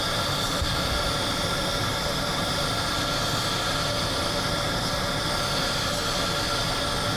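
Siphon-feed paint spray gun hissing steadily as compressed air atomises paint onto a car body panel, held open without a break.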